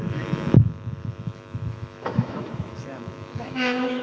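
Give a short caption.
A live microphone feed cutting in.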